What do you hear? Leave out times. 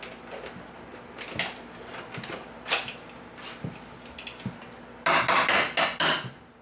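Kitchen utensils clinking and clattering against pots and a plate as food is served out.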